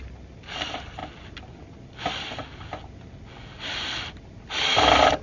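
Cordless drill running in four short bursts, driving fasteners into wooden framing. The last burst is the loudest and longest.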